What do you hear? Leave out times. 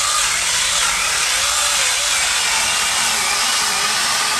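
Eurox 21-volt cordless electric chainsaw with a 12-inch bar cutting into a 16-inch jackfruit branch. The motor and chain whine runs steadily and wavers in pitch as the chain bites into the wood.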